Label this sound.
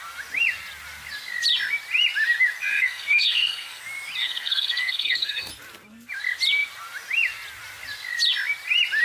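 birdsong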